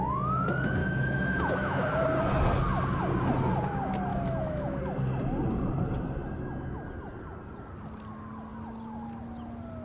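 Ambulance siren wailing in two slow sweeps, each rising quickly and then falling slowly, over a vehicle engine running low underneath. The engine drops away about seven seconds in, and the siren grows fainter through the second half.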